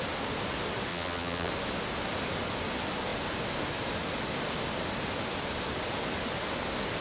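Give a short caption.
River rapids in flood: a steady, unbroken rush of churning whitewater pouring over rocks, the river running high and swollen after a tropical storm.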